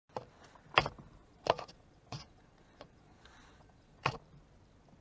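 About six irregular knocks and thumps, as of gear being handled aboard a plastic kayak, the loudest about a second in, near two seconds and past four seconds, over a faint steady hiss.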